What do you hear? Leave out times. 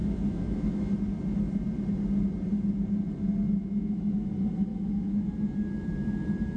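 Steady cabin rumble and hum inside a Boeing 757-200 during pushback, with faint whining tones above it.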